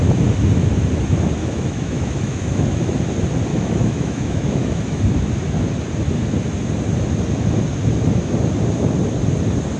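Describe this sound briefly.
Surf breaking and washing up a sandy beach, with wind rumbling on the microphone.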